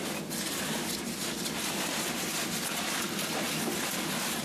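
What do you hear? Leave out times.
Wet cotton fabric being handled with nitrile-gloved hands in a stainless steel sink: faint, irregular rustling and squishing, with a few brief sharp clicks.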